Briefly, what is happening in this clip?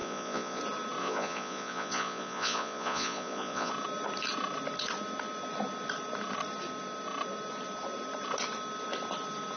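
Close-up chewing of a soft, syrupy kala jamun.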